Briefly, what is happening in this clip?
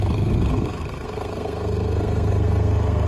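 Fichtel & Sachs D500W single-cylinder two-stroke diesel of a Bungartz L5 single-axle tractor running steadily.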